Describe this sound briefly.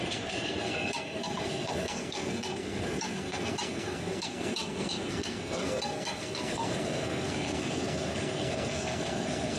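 Chopped onions frying in oil on a large flat iron griddle, a steady sizzle, with a metal spatula clicking and scraping against the iron plate.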